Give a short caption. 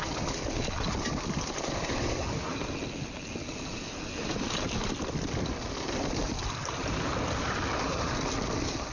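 Wind buffeting a GoPro's microphone as a mountain bike descends a gravel singletrack at speed, with tyre noise and the bike rattling over the rough surface.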